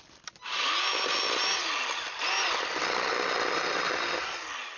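Greenworks 40V 12-inch battery-powered chainsaw whirring up after a few clicks and cutting into small limbs in two bursts, with a brief drop about two and a half seconds in. The electric motor's whine bends in pitch as the chain loads and unloads, then fades near the end.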